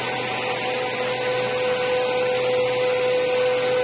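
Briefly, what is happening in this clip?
Four-side planer moulder running: a steady machine hum with one strong held tone, its loudness swelling and easing a little.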